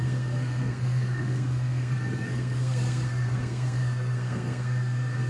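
Small motorboat under way at speed: a steady low engine drone with wind and rushing water.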